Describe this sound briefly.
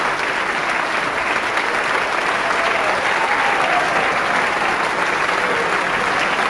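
Sustained applause from a concert audience and the band.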